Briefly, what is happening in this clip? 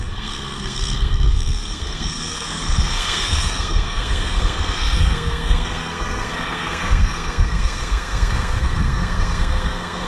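Kubota M6040SU tractor's diesel engine running steadily under load as the tractor pulls a loaded rice trailer through deep mud, a continuous low drone that swells and dips in loudness.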